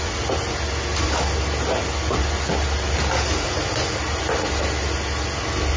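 Anycubic i3 Mega 3D printer running mid-print with a steady low hum. Over it come scattered short clicks and rustles from plastic filament being unrolled off a spool by hand.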